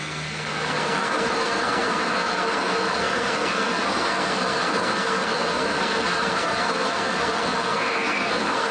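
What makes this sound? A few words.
steam locomotive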